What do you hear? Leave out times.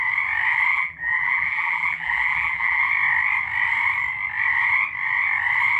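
A dense chorus of many frogs, their pulsing calls overlapping without a break.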